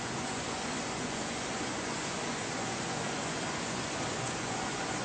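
Steady, even rushing noise of equipment fans and ventilation, with a few faint steady hums mixed in.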